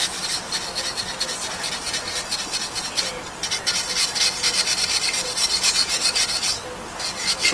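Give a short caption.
Bristle brush scrubbing dust off a PC blower cooling fan's plastic housing and blades.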